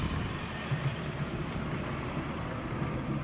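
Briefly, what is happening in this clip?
Miniature railway train running on the track: the rumble builds up, peaks and eases away.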